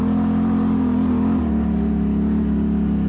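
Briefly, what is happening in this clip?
ATV engine running as it rides, its pitch rising and falling with the throttle.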